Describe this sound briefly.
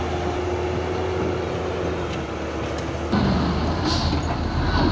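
Electric motors and gearboxes of a Huina 1550 remote-control toy excavator whining steadily, shifting in pitch as it works the sand.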